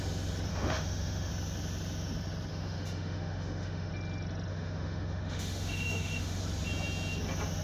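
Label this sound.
bus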